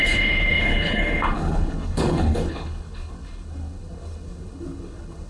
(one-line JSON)
{"title": "Kottbusser Tor - Subway", "date": "2009-12-12 00:10:00", "description": "weekend, kottbusser tor U1/U8 subway station, arrival at 1st floor platform, stairway malfunction, move downwards to subway level, no train departure within 20min, leaving station by elevator.", "latitude": "52.50", "longitude": "13.42", "altitude": "37", "timezone": "Europe/Berlin"}